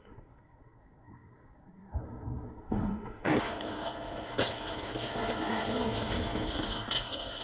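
Skateboard trick off a concrete ramp obstacle: after a near-silent start, a few knocks and one loud clack of the board landing on the concrete just before halfway, then another knock and the wheels rolling steadily over the ground.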